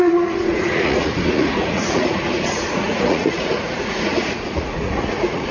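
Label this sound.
train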